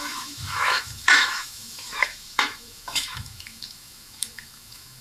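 Spoon knocking and scraping against a karahi of chicken curry in a watery gravy: a few sharp clinks, the loudest about a second in, then fainter ticks.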